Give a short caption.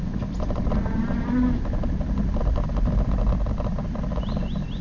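An e-bike riding a dirt trail: a steady rumble of tyres and wind on the camera's microphone, with constant small rattles and knocks as the bike runs over bumps.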